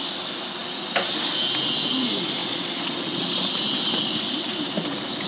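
Rainforest insect chorus: a steady, dense high buzzing with one thin high whine held above it. A single click a little over half a second in.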